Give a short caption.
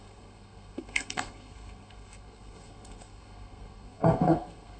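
A sweet soy sauce bottle being handled.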